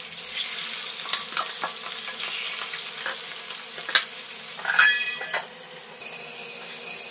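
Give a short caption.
Pieces of fish frying in hot oil in an aluminium kadai.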